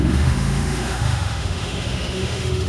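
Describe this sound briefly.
Low rumble of motorcycle engines, from a motorcycle and a loaded three-wheeled motorcycle loader rickshaw moving slowly.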